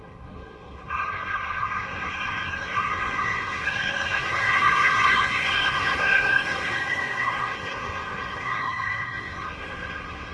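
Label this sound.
fire truck siren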